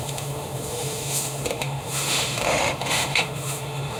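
Soft handling sounds as a plastic cup of acrylic pouring paint is slid across and lifted off a canvas, over a low steady hum, with one sharp click a little past the middle.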